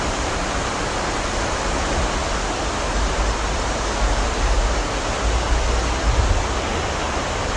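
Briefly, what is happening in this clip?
Steady rush of river current flowing past the bank.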